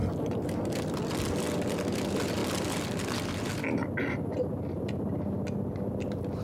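Steady low hum of outdoor city traffic, with a couple of short clicks about four seconds in.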